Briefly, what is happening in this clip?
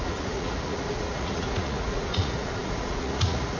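A few scattered computer keyboard keystrokes.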